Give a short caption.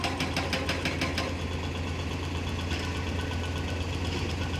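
Diesel engine of a Hyundai Smart 210 crawler excavator running steadily under work as it digs and lifts soil with its bucket.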